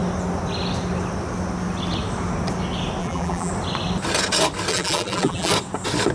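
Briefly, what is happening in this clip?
Knife blade working green wood.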